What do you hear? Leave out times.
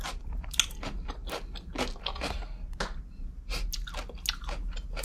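Close-miked biting and chewing of a pickled gherkin: a rapid stream of sharp, wet crunches and mouth clicks.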